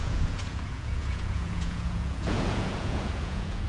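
Wind buffeting the camera microphone outdoors, a steady low rumble under a rushing hiss. The background changes abruptly about two seconds in, where the shot changes.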